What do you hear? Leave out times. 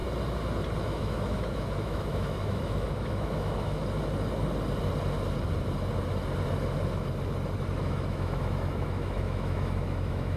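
New Holland T4 110 tractor's diesel engine running steadily while its wide flotation tires churn and splash through pond water.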